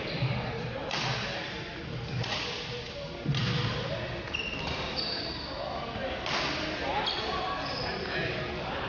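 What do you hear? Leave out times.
Badminton doubles rally: rackets hitting the shuttlecock in a string of sharp cracks at irregular intervals, with shoes squeaking on the court floor.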